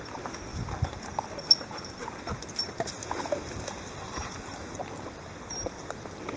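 Footsteps and dogs' paws on a dry, leaf-littered woodland path, a scatter of small irregular crunches and taps.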